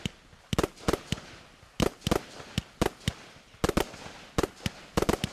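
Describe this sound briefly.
Stealth Fireworks Glimmer Glamour, a fast-paced 100-shot 1.3G firework cake, firing in rapid succession.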